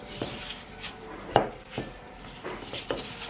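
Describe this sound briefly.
Wooden rolling pin rolling dough out on a plastic cutting board, with a rubbing, rolling sound and sharp knocks of the pin against the board.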